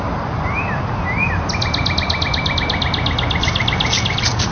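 A songbird calls: two short slurred chirps, then a fast, even run of repeated notes lasting about three seconds, over a steady low outdoor rumble. Near the end, dry fallen leaves crunch loudly under a cat's paws.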